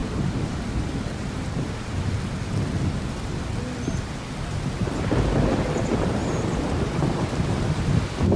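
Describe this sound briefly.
Heavy rain falling steadily, with thunder rumbling.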